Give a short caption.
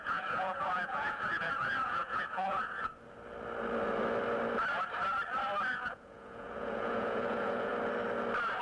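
Fire department two-way radio traffic.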